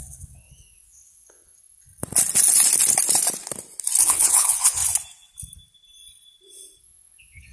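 Dry grass crunching and rustling in two loud bursts, the first about two seconds in and the second just after it, with a few soft thumps afterwards.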